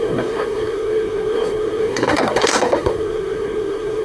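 Telephone dial tone, two steady tones sounding together, humming from a handset receiver after the other party has hung up. A brief cluster of other sound breaks in a little over two seconds in.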